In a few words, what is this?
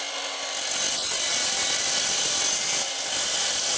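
miter saw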